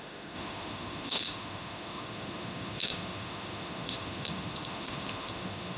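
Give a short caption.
Small sharp clicks of a miniature cookie tin being handled.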